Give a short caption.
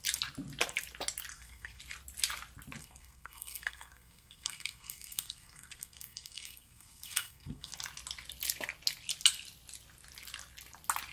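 Wet, sticky slime being squeezed and stretched by hand: an irregular run of squelches and small crackling pops.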